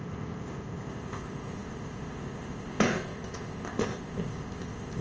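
Hand hex driver tightening the top-plate screws on a carbon-fibre drone frame: small handling clicks and taps, with one sharp knock about two and a half seconds in and lighter ones about a second and two seconds later.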